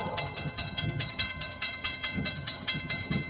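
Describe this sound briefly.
Freight train with two diesel locomotives approaching.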